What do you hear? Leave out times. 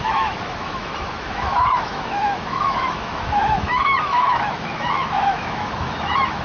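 A migrating flock of common cranes calling in flight.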